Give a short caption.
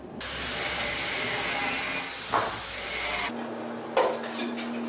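MIG welding on a tubular trike frame: a steady crackling hiss in several runs that stop and start abruptly.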